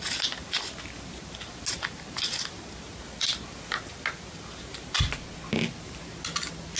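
Small clicks and ticks of an Allen wrench and screws working in a polymer angled foregrip as its Allen screws are taken out, with two louder knocks around five seconds in.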